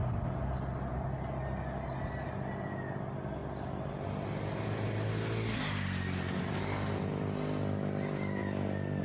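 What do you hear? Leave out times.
Engines of passing motor vehicles droning and swelling several times as they go by.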